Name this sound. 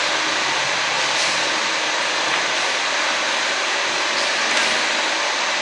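noise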